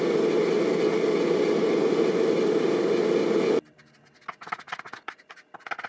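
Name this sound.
forging equipment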